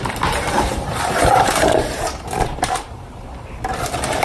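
Pages of a hardcover picture book being turned and handled: faint paper rustling with a few soft clicks and taps, and a sharper tap near the end.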